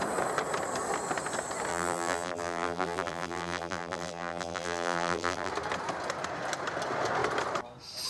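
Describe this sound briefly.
Miniature steam railway carriages rolling past on the track, their wheels clicking rapidly over the rail joints above a steady rumble.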